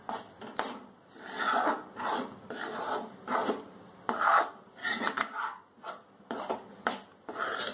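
A metal spatula scraping and stirring thick besan paste in ghee around a kadhai, in repeated rasping strokes about two a second. The besan is being roasted in ghee for besan ladoo.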